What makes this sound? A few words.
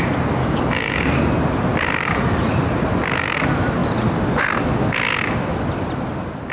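duck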